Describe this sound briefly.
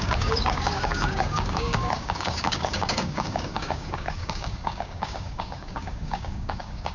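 Horse hooves clip-clopping on a hard surface, many quick irregular knocks, over a low rumble with faint voices.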